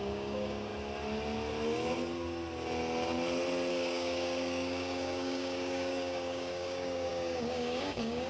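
Dodge Ram's Cummins diesel engine at high revs under full load, pulling a weighted sled. The pitch climbs about two seconds in and then holds steady, with a brief dip and waver near the end.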